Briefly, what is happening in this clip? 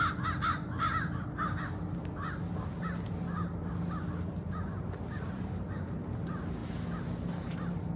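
Crows cawing repeatedly over a steady low hum.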